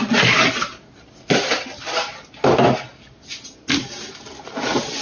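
Hands rummaging in the cardboard box of a boxed blender: rustling packing with a few sharp knocks and clinks from the parts inside, then a longer steady rustle near the end.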